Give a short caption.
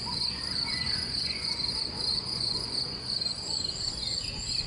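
Crickets chirping.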